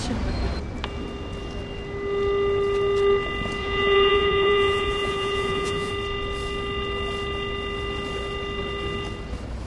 Above the Kingsway Telephone Exchange - London, (Above the Kingsway Telephone Exchange)
20 July 2009, 21:43